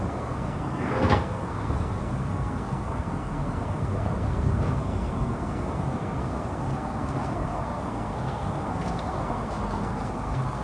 Contención Island Day 28 outer northeast - Walking to the sounds of Contención Island Day 28 Monday February 1st
The Poplars Roseworth Avenue The Grove Stoneyhurst Road West Stoneyhurst Road Back Dilston Terrace
The metro rumbles
beyond a brick wall
Distant voices
A car passes and parks
a woman gets out
and goes into one of the houses